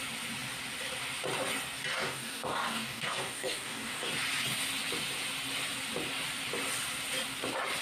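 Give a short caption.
Pork and tomatoes sizzling in an aluminium wok, stirred with a metal spatula that scrapes and clinks against the pan now and then. The tomatoes are being sautéed down to make the sauce.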